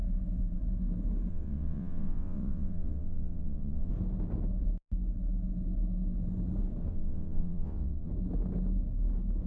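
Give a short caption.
Steady, loud wind rumble on a bike-mounted action camera's microphone while cycling along a road.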